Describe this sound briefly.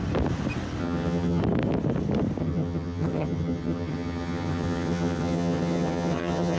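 Motorcycle under way at around 68 km/h: steady engine and road noise with wind rumbling on the microphone, and a few short knocks.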